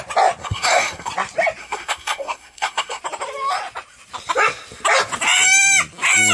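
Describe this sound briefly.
Fighting roosters clucking and squawking in a run of short calls.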